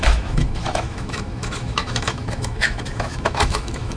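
A small plastic RC crawler being handled on a silicone work mat: a soft thump as it is set down just after the start, then scattered clicks and rustles as its plastic body shell is pulled off the chassis.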